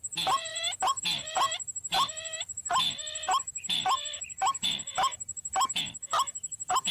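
Bird-lure recording of rail calls, white-breasted waterhen (ruak-ruak) mixed with sintar ladang. It is a loud, rapid series of upslurred calls, about three a second, over a thin steady high-pitched tone.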